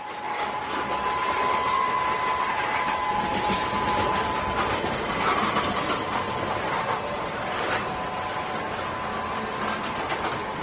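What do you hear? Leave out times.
Freight cars of a long mixed freight train rolling past close by, steel wheels running on the rails with steady high-pitched wheel squeal.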